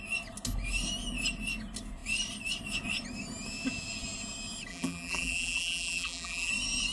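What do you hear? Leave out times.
Peregrine falcon chicks begging at a feeding.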